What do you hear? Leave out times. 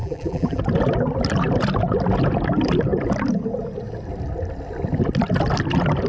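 Scuba diver breathing underwater through a regulator.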